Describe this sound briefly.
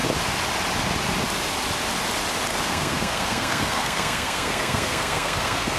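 Steady rushing wash of floodwater and rain, with wind buffeting the microphone in gusts.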